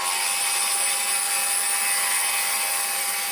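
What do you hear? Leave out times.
Wood lathe spinning a wooden plate blank while a turning gouge cuts its face: a steady hiss and rasp of shavings peeling off over the lathe motor's steady hum.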